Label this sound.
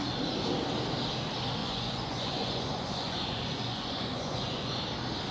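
outdoor ambience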